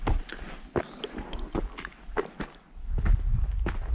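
A person's footsteps walking at an unhurried pace on a stone-paved path, a sharp step roughly every half to three-quarters of a second.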